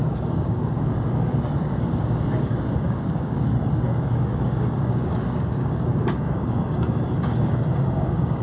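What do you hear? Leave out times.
Steady low rumble and running noise of a Shinkansen bullet train travelling at speed, heard from inside the passenger cabin.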